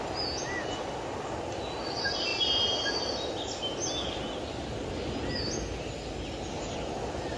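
Birds chirping and calling over a steady low background noise, with a louder run of calls about two seconds in.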